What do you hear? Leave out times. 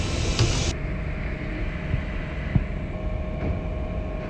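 Steady low background rumble of ambient noise.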